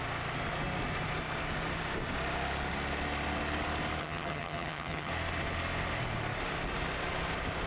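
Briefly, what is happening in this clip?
Motorcycle engine running steadily while riding, under a steady wash of wind and road noise.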